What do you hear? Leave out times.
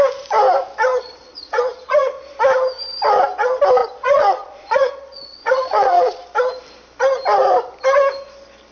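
Treeing Walker hounds barking treed at a mountain lion up a tree: short barks in quick clusters, at times overlapping, the hounds' signal that the cat is treed.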